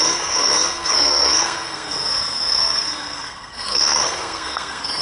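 Small battery-powered radio-controlled helicopter, held up by hand, running its motor and rotor at throttle with a high whine whose pitch wavers, dips briefly about three and a half seconds in, then climbs again. It seems to lack power.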